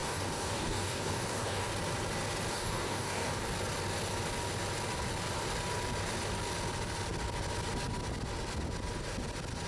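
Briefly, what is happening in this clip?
Diesel-electric freight locomotives running loud and steady at close range, with a steady high whine over the engine noise.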